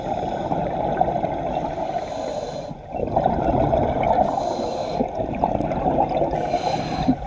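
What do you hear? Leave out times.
Scuba diver's regulator breathing underwater: each breath drawn in.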